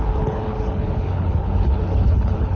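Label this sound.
urban ambience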